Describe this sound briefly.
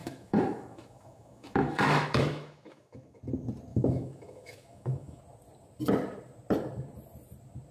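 Kitchen knife slicing a cucumber on a wooden cutting board.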